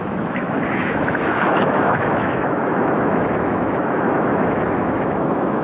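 Ocean surf rushing and washing around the microphone in the shallows, mixed with wind buffeting the microphone; the wash swells about one and a half seconds in.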